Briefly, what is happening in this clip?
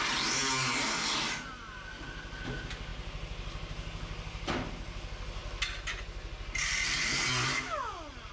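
Pneumatic cut-off tool cutting through sheet-steel cab corner in three bursts.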